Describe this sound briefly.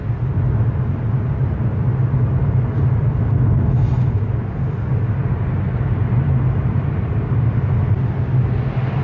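Steady road and engine rumble inside a moving car's cabin at highway speed, with tyre hiss from wet pavement.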